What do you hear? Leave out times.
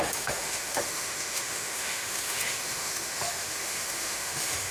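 Rice and bulgur sizzling in oil in a frying pan as they are toasted and stirred.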